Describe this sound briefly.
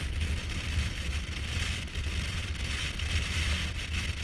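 Kawasaki Versys 1000 with its inline-four engine running at a steady road speed on a dirt road, mostly heard as wind rushing and buffeting on the microphone, with the engine and tyres on the gravel underneath.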